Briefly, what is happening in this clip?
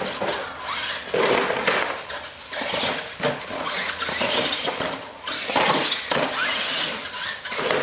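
R/C monster truck tearing around on a concrete shop floor: its tyres squeal and scrub in repeated surges as it accelerates, turns and wheelies, over the running of its drive motors.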